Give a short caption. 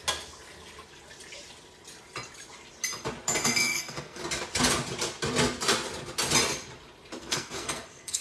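Dishes, pots and cutlery clinking and clattering in a kitchen.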